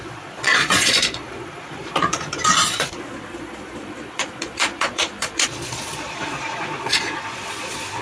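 Steel kitchen utensils clink and clatter a few times as a fried puri is lifted from the kadhai with a wire strainer and set on a steel plate. Then comes a quick run of about seven sharp slaps as puri dough is patted flat between the palms, and near the end the faint sizzle of the puri frying in hot oil.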